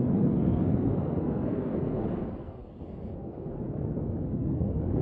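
Strong wind buffeting the microphone of a selfie-stick camera on a tandem paraglider in flight, a loud rumbling rush that eases for a moment about halfway through.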